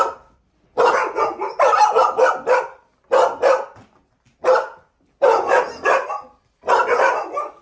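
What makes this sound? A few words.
dog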